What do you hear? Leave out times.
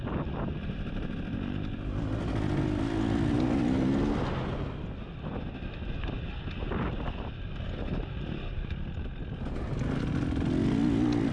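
Dirt bike engine on a trail ride, revving up and easing off over and over as the throttle opens and closes.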